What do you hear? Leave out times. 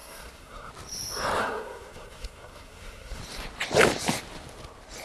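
A full golf swing striking the ball off the fairway turf.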